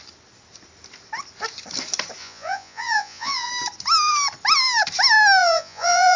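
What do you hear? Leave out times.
Young Catahoula bulldog puppies whimpering.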